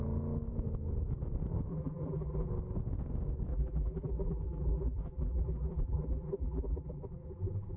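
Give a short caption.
Exhaust note of a Chevy Camaro SS 6.2-litre V8 through a Hooker BlackHeart stainless axle-back exhaust with straight-through mufflers, heard while the car drives. The pitch rises and falls in long sweeps several times.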